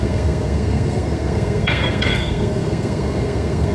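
A small ceramic bowl clinks twice against a hard surface, two short ringing clicks about a third of a second apart near the middle, over a faint steady background hum.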